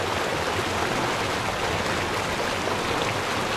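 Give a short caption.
A river rushing steadily over gravel, a loud even wash of water.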